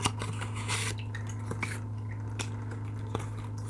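Tarot cards being shuffled and handled: a few soft card snaps and a brief rustling riffle about a second in, faint, over a steady low hum.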